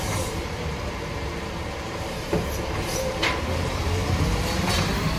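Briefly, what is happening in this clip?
Volvo side-loader garbage truck's diesel engine running as the truck drives slowly and turns, its pitch rising and falling.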